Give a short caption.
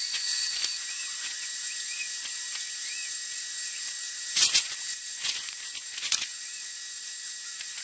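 Air-fed spray gun hissing steadily as it sprays contact adhesive onto a board.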